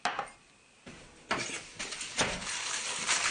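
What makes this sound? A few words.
food preparation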